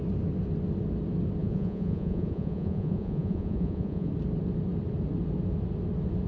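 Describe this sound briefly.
Airbus A320 cabin noise on approach with the flaps down, heard from a window seat over the wing: a loud, steady roar of engines and airflow.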